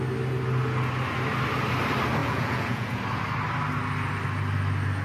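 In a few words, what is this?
engine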